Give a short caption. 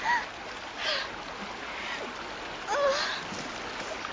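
A woman moaning and gasping in short breaths again and again, feigning a sudden fit of chronic stomach cramps (shaku), over a faint steady hiss.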